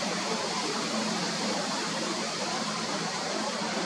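Steady, even hiss of background noise with no distinct events in it.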